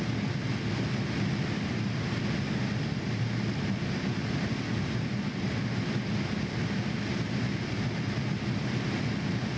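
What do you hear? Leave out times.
Steady in-flight cabin noise of a Boeing 787-8 airliner: the low hum of its jet engines and the rush of air over the fuselage, unchanging throughout.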